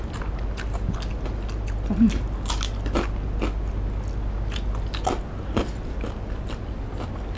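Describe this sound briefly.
Close-miked eating of spicy fried instant noodles and grilled chicken: chewing and biting with scattered sharp crunches and clicks.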